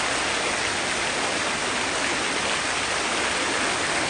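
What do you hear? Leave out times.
Steady rush of running water, like a small waterfall or stream, unchanging throughout.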